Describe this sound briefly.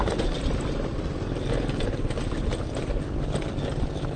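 Aveta Ranger Max motorcycle engine running as the bike is ridden, its note rising and falling with the throttle.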